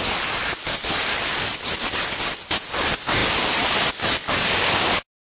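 Angle grinder cutting dry into a granite door frame: a loud, dense grinding hiss that dips briefly several times and cuts off abruptly about five seconds in.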